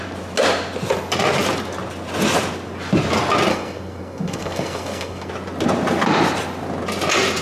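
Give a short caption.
Irregular clicking and knocking of small hard objects, with a few louder clacks among the lighter clicks.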